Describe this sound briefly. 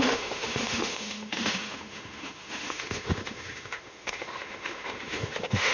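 Handling noise: a couple of dull knocks and scattered clicks and rustles as papers and household objects are moved about.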